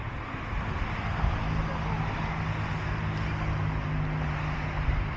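Road traffic on a city boulevard: steady tyre and engine noise. A car engine's hum rises out of it from about a second in and fades near the end.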